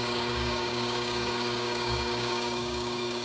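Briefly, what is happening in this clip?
Electric potter's wheel running with a steady hum while wet, slip-covered hands slide over a large clay pot spinning on it, giving a wet swishing sound.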